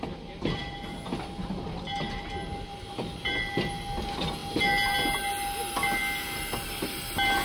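Small steam locomotive with its gondola car rolling slowly past at close range: irregular clicks and knocks from wheels and running gear, with a steady high-pitched tone running through much of it.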